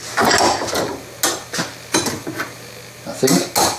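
A string of sharp metallic clicks and clanks at an uneven pace, a few ringing briefly, from hand tools working a steel rod being bent into a spring fixing.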